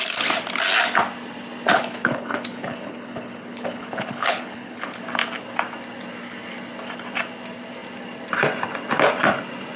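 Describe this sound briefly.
Irregular clicks, metal clinks and rustles of hands handling bolts, tools and a skid plate on a motorcycle's underside. A low steady hum runs underneath.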